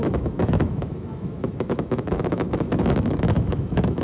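Loud fireworks display: a dense barrage of shell bursts and crackle, several bangs a second over a continuous rumble.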